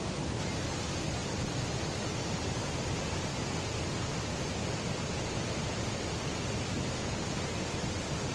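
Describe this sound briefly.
Dhuandhar Falls on the Narmada River: a large waterfall plunging over rock into churning rapids, a steady heavy rush of water.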